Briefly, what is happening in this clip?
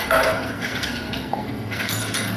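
Bicycle rear rack parts being assembled by hand: metal struts, small bolts and the rack platform clinking, clicking and knocking on a tiled floor in irregular bursts, with a few longer scraping rattles.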